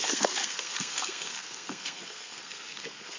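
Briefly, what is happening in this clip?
Steady rush of river water around an inflatable raft.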